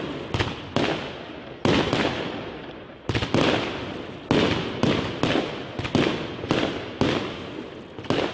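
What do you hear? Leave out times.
Aerial fireworks display: a continuous run of shell bursts.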